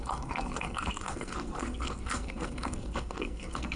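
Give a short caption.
Close-miked chewing of cold noodles and charcoal-grilled pork: a continuous run of quick, wet mouth smacks and small clicks.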